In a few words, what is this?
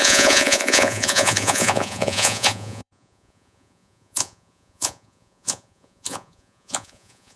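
slime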